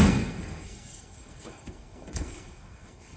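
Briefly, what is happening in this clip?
Bodies hitting tatami mats in aikido breakfalls (ukemi).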